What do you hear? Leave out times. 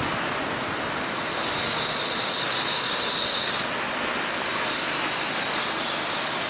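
Rain and traffic on a flooded street.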